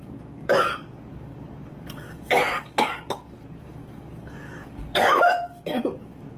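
A woman coughing and clearing her throat in about five short, sharp bursts spread over several seconds, from the burn of the hot sauce she is eating.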